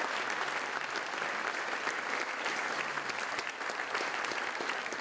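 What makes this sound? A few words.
applause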